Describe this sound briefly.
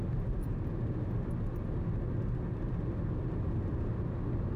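Steady low rumble of road and engine noise from a car driving along a highway, heard from inside the cabin.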